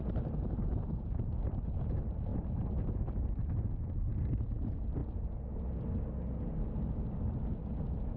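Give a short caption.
Wind buffeting an action camera's microphone: a loud, steady low rumble with no let-up.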